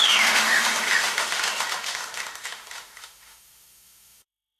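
Audience applauding, with a high whistle that cuts off within the first half second; the clapping thins and fades away over about three seconds into silence.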